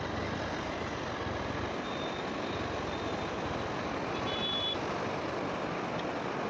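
Steady rushing roar of a large volume of river water pouring through a dam.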